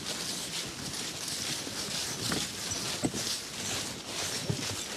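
Dry fallen leaves rustling and crunching under footsteps, the draft horses' forecart wheels and the wheeled canoes being towed along, with a few light knocks.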